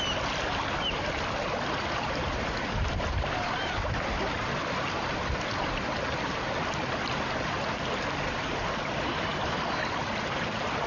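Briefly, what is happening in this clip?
Water flowing and gurgling steadily through a shallow channel below a water control structure.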